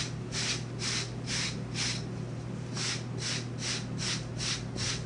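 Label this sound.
hairbrush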